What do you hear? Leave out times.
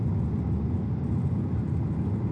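Steady cabin noise of a jet airliner climbing after takeoff: the engines and rushing air make an even low rumble.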